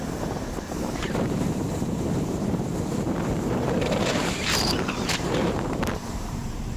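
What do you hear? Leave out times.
Wind buffeting the microphone over the road noise of a moving car, a steady rush with a few short crackles.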